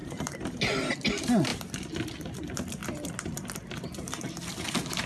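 Sulphur-crested cockatoos pecking and cracking seed on a corrugated iron roof: a rapid irregular run of small beak clicks and taps on the metal. About half a second in comes one louder, short harsh call.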